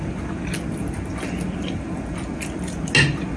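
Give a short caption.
Close eating sounds: a metal spoon clicking and scraping on a ceramic plate of rice, with chewing between the clicks.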